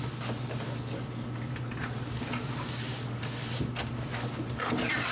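Cardboard box and packing inserts scraping and knocking as a 3D printer is lifted out of its shipping box: scattered knocks, then a louder stretch of scraping and rustling near the end, over a steady low hum.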